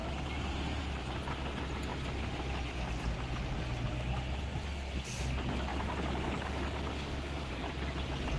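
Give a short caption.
Heavy diesel engine of earthmoving machinery running steadily, with a low, even engine note.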